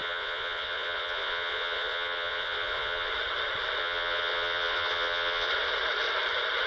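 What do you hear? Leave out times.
Shortwave static hissing steadily from the small speaker of a CountyComm GP-5 SSB portable receiver tuned to 11600 kHz before the station's programme begins.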